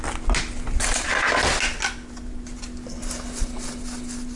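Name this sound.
handling noise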